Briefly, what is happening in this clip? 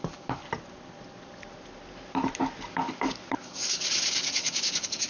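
Spicy red sauce bubbling and sizzling in a steel pan as it is stirred, with many small pops and clicks.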